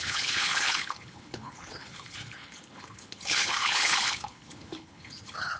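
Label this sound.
water splashing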